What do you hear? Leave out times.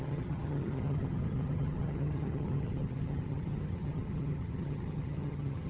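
Car driving, with a steady engine hum and road noise heard from inside the car.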